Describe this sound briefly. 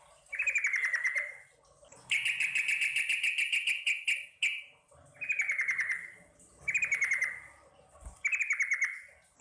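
Yellow-vented bulbul (trucukan) calls from a bird-lure recording, presented as a female calling a male.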